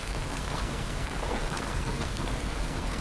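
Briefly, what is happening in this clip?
Hard spring rain falling steadily: a constant hiss with many sharp drop impacts ticking through it and a low rumble underneath.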